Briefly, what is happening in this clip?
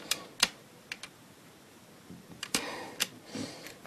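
LEGO bricks being handled and fitted on a baseplate: a scattering of sharp plastic clicks.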